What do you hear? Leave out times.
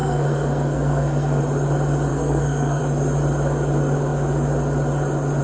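Steady low hum with a faint even hiss, unchanging throughout: room tone.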